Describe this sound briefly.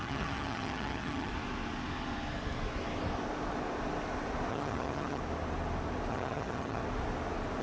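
Steady outdoor background noise.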